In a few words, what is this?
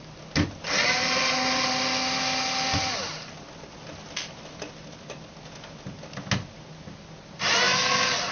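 cordless screwdriver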